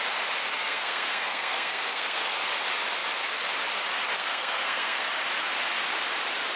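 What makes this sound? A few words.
waterfall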